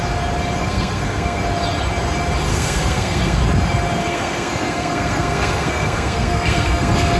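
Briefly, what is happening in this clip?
Large city buses idling close by at the bays: a steady low engine rumble with a faint steady whine over it.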